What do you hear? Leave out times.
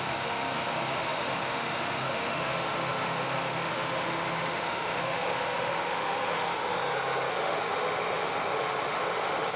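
Honda EU2200i inverter generator's single-cylinder four-stroke engine running steadily.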